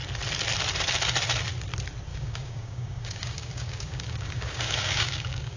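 Crushed dry instant noodles (Indomie Mi Goreng) shaken out of their crinkly plastic packet into a pot of boiling water. Two bursts of crackling rustle sit over a steady low rumble.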